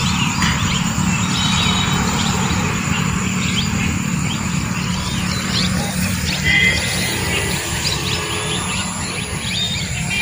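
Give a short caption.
Open-field ambience: scattered short bird chirps and insect calls over a low steady rumble.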